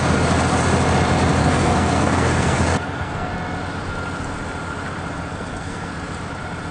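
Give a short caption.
Valtra T214 tractor's six-cylinder diesel engine running steadily under load while ploughing, with the front flail mower spinning through the cover crop.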